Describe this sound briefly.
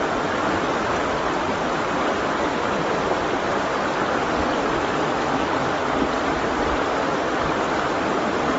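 A gentle stream of running water, flowing with a steady, even rush that does not change.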